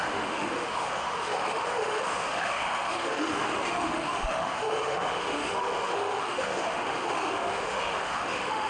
Goslar, Germany - Wasser in Kanal, der in Tunnel verschwindet
vor den Marienfelsen